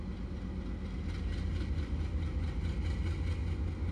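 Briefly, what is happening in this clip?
Alco WDM-3A diesel-electric locomotive's turbocharged V16 ALCO 251 engine chugging slowly as it hauls a passenger train away.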